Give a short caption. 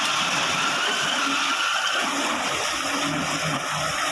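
Parked LPG tanker lorry with its engine running: a steady, loud rushing noise with a faint low hum under it.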